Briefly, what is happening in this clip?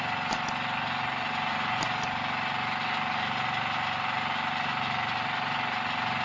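Portable generator running steadily with an even engine drone.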